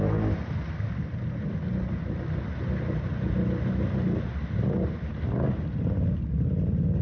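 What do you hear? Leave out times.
Can-Am Renegade XMR 1000 ATV engine revving hard in deep mud and water, the revs rising and falling again and again, with water and mud splashing around the churning tires.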